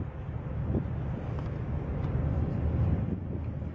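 Wind buffeting the camera microphone outdoors: a steady, uneven noise weighted to the low end.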